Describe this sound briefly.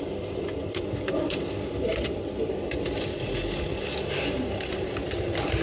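Typing on an Apple MacBook laptop keyboard: irregular soft key clicks, with a few sharper taps, over a steady low room hum.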